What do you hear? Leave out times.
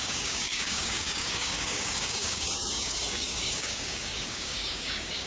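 Steady rushing noise with no clear pitch.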